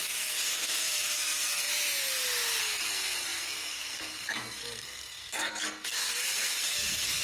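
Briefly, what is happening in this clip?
DeWalt angle grinder with a braided wire wheel brushing aluminum angle to strip oxide before TIG welding.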